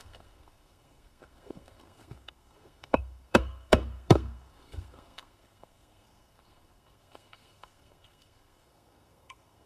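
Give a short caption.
Back of an axe head striking wooden parts of a home-made frame saw to knock them together: a single knock.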